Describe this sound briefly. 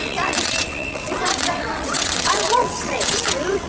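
Nikon D500 DSLR shutter clicking repeatedly in short runs close to the microphone, with the voices of a group of children chattering in the background.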